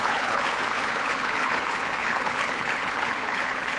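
Audience applauding, a steady dense clapping that begins to ease near the end.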